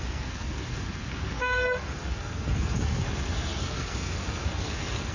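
Road traffic on a wet street: a steady wash of engines and tyre noise, with one short vehicle horn toot a little under one and a half seconds in, the loudest sound, and a couple of fainter high beeps later on.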